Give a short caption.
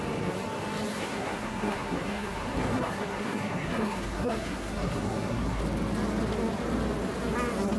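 Many honeybees buzzing as they fly in and out of a hive entrance, a crowd of overlapping hums, each rising and falling in pitch as a bee passes close.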